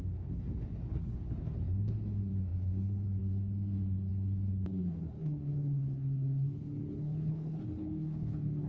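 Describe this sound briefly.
Several supercar engines, among them a Lamborghini Murciélago V12 and a McLaren 12C twin-turbo V8, running at low revs as the cars drive slowly past one after another. The engine note steps to a new pitch several times as each car takes over, with some light revving.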